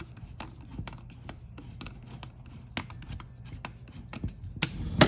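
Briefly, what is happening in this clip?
Small metal parts and hand tools being handled while a carburetor is taken apart: scattered clicks and scrapes with a few sharper knocks, over a steady low hum.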